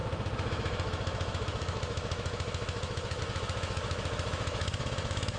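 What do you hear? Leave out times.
Baja Warrior mini bike's single-cylinder four-stroke engine running at a fast idle on choke.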